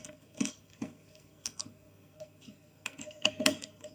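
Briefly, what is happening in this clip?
Small Phillips screwdriver backing the tiny screws out of a Panasonic NV-G1E camcorder's plastic viewfinder housing: scattered clicks and taps, the never-before-undone screws breaking loose with a click.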